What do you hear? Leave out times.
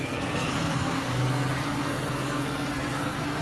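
Electric coconut powder grinder running: a steady motor hum with an even whirring noise over it.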